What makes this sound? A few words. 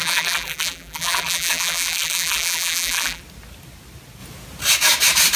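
sandpaper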